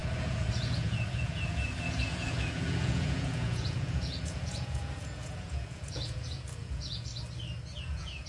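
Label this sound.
birds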